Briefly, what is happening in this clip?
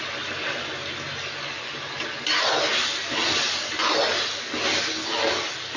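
Masala sizzling in a kadhai, the sizzle dying down after boiled macaroni and its water go in.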